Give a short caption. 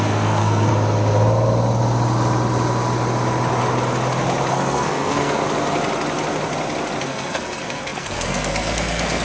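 Fire truck engines idling close by, with a steady low hum whose pitch shifts a few times.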